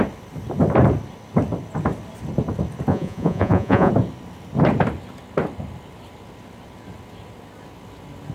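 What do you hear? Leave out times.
Irregular thumps and knocks on a mobile home roof.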